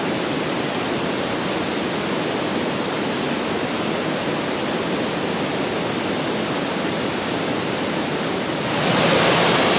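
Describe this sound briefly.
Steady rushing of a river pouring over a low waterfall and rocky shoals.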